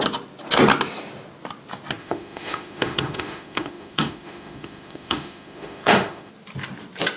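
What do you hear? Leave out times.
Plastic remote control case being pried open with a screwdriver: irregular clicks and snaps as the blade works along the seam and the case's clips give, a few of them louder.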